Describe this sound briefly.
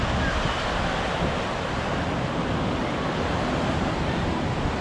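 Ocean surf breaking and washing on a beach, a steady rush, with wind buffeting the microphone.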